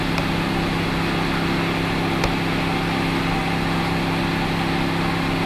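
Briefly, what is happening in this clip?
An engine running steadily at a constant pitch, with a few light knocks.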